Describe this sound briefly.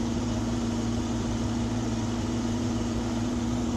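Prochem carpet-cleaning machine with a Kubota WG750 three-cylinder gas engine running steadily while its wand sprays and extracts water: a steady engine hum under a broad rushing hiss.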